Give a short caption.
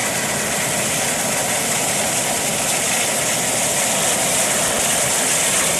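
Loud, steady engine and airflow noise of an aircraft in flight, heard from on board.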